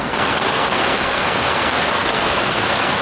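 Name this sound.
grill sizzle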